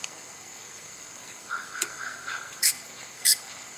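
A hand-operated vacuum brake bleeder pump worked in short strokes, each a brief hiss, about two-thirds of a second apart near the end. It is drawing brake fluid and air bubbles out through the front caliper's bleeder screw. Shortly before the strokes, a few rasping calls sound in the background.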